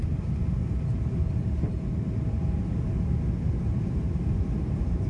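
Airplane cabin noise during the climb after takeoff: a steady low rumble of engines and airflow heard from inside the cabin, with a faint steady hum above it.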